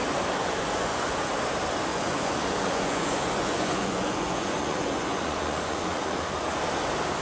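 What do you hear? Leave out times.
MTR Kwun Tong Line C-Train electric metro train running along elevated track: a steady rumble of wheels on rail with some wheel squeal.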